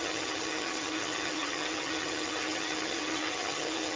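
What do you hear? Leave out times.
Benchtop pillar drill starting up and running with a steady motor hum, its bit boring dowel holes through wood.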